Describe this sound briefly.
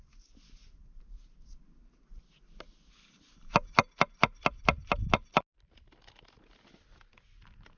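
Cleaver-style knife chopping a jalapeño and mushrooms on a wooden cutting board: quick knife strikes on the board.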